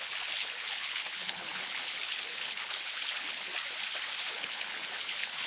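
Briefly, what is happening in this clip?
Steady rush of falling water: a waterfall pouring into a pool.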